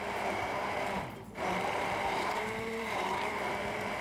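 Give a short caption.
Handheld electric stick blender running steadily as it purées a keluak (black nut) spice paste in a tall beaker.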